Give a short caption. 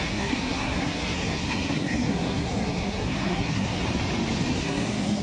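Express train coaches rushing past at speed, a steady roar with wheel clatter on the rails.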